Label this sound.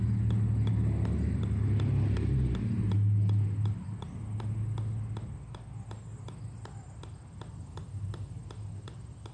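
golf ball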